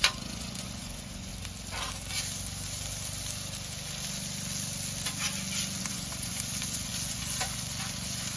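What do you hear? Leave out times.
Rice and vegetables sizzling on a steel flat-top griddle over a steady low rumble.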